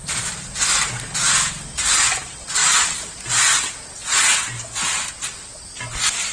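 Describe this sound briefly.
Short-handled bundle broom sweeping a packed-earth yard.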